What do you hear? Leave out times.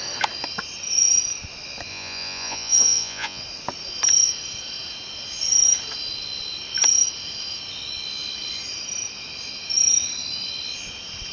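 Night insects chirping.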